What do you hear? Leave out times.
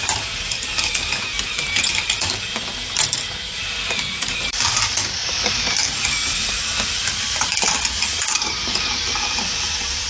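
K'nex ball machine running: plastic balls clicking and clattering along the tracks and lifts over the steady whirring rattle of the lift mechanisms, with frequent sharp clicks.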